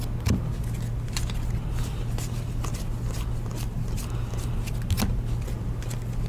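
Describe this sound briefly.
Glossy trading cards being flipped through by hand: soft clicks and slides of card stock.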